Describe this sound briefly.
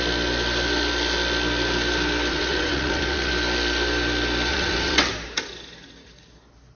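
Electric motor of a peanut-paste grinding machine (colloid-mill emulsifier) running steadily, with a fixed hum and a slow, regular pulsing.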